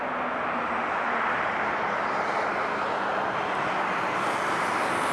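Wide-body jet airliner's engines at takeoff thrust: a steady rushing jet noise with a faint low hum that slowly falls in pitch, the hiss getting brighter near the end.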